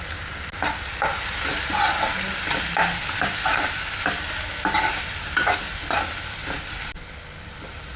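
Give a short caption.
Onion and tomato masala sizzling in a frying pan while a metal spoon stirs it, with many short clicks and scrapes of the spoon against the pan.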